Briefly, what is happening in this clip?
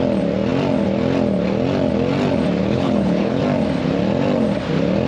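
Side-by-side UTV engine revved up and down over and over as the bogged machine tries to drive out of deep mud, its wheels spinning.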